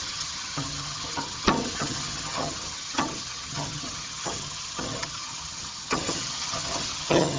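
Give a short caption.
Pork chops sizzling steadily on a hot gas grill, with irregular clicks and knocks of metal tongs against the grill grates as the chops are checked and turned.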